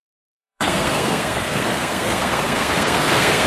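Sea surf breaking and washing over a rocky shore, a steady rushing noise that starts suddenly about half a second in after silence.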